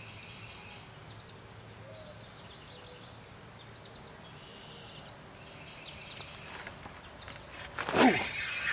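Small birds chirping repeatedly in the trees over a quiet creek. About seven and a half seconds in, a loud swish and rustle as the angler stands and sweeps the fishing rod up to set the hook, followed by more rustling of movement.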